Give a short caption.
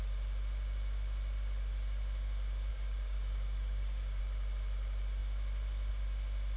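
2015 Subaru WRX's turbocharged 2.0-litre flat-four idling steadily.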